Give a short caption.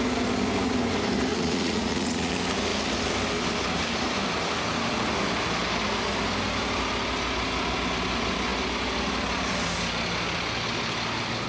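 Restored 1971 Chevrolet C-10 pickup's 450-horsepower engine idling steadily.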